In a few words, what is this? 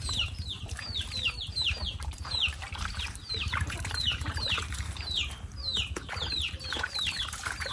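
birds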